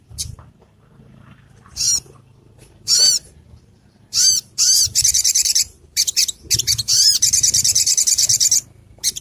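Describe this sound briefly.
Sogon (sogok ontong), a small sunbird-family songbird, calling in short sharp high chirps broken by several bursts of fast rattling trills.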